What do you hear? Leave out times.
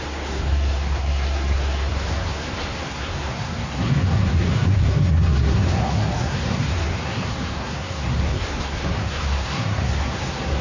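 Heavy rain falling steadily on a courtyard and potted plants, with water spilling off the roof edge.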